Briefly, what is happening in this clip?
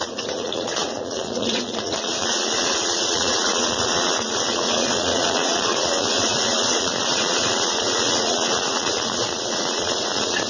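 T-bone steak searing in hot avocado oil in a frying pan.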